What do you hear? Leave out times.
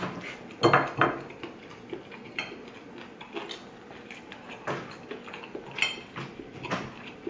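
Metal fork clinking and scraping on a ceramic plate while scooping up rice, in many short, irregular clicks, a few of them louder.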